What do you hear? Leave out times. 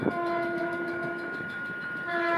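General Motors GT-22CW-2 diesel-electric locomotive sounding its horn in several blasts as it approaches.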